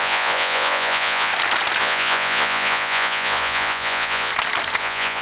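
A large audience applauding steadily, a dense wash of many hands clapping, easing off slightly near the end.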